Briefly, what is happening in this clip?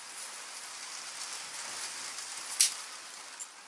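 Bolts being pushed into the open ends of rubber fuel hoses to plug them.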